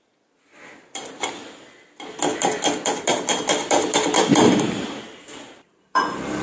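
Rapid series of metal taps and knocks, about five a second and growing louder, from a nonstick pan and spoon as the last of the melted jaggery syrup is scraped and drained through a strainer into a steel vessel. Near the end a steady rushing noise starts.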